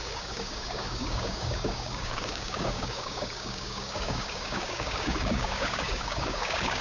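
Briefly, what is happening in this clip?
Shallow river current rushing steadily past a kayak, with scattered small splashes and knocks.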